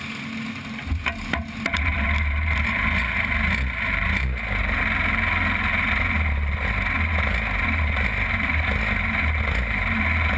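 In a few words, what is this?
go-kart engine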